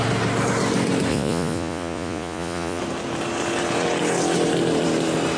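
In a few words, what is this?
motorcycle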